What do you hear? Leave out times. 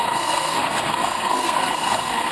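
Metal lathe running steadily as a boring bar takes the last pass through the bore of a large pulley, a steady whine over the machine noise.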